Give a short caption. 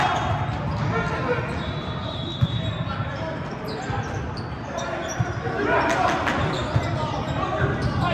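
Indoor volleyball play in a large, echoing gym: players shouting to each other, short high sneaker squeaks on the court, and the ball being struck.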